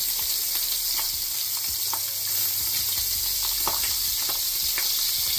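Whiting fillets searing in melted butter in a frying pan: a steady sizzle with scattered small pops and crackles.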